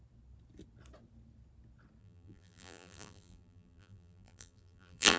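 Pen and paper being handled while drawing: scattered faint ticks and scratches, a soft rustle about two and a half seconds in, then a short, much louder rustle near the end.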